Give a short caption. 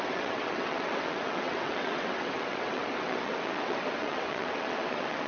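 Induction heating machine running steadily while a part is heated red-hot in its copper coil.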